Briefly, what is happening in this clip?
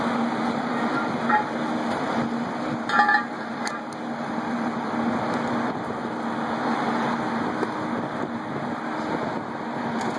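Fire engine running steadily while it pumps water to a hose line, a constant low engine hum under a rushing hiss.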